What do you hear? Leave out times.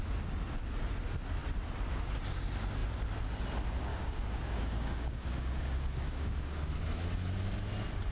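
Wind rushing over the microphone of a camera on a moving bicycle, a steady loud rumble, with the noise of city traffic around it.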